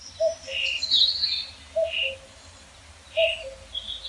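Birds chirping, with a short two-note low call repeated three times about a second and a half apart, over a faint low rumble.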